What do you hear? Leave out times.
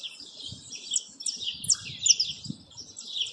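Many songbirds chirping and singing in quick, repeated high notes throughout.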